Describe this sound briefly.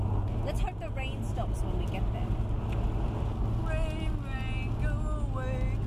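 Mitsubishi Lancer Evolution heard from inside the cabin at motorway speed: a steady low drone of engine and road noise on a wet road.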